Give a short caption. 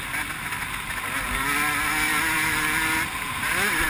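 KTM motocross bike engine, heard from a camera mounted on the bike, revving up in long rising sweeps through the gears, holding steady at speed.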